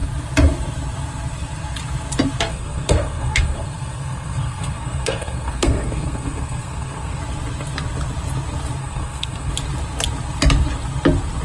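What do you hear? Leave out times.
Marinated LA galbi (beef short ribs) cooking in its marinade in a frying pan: a steady hiss, with tongs clicking and tapping against the pan.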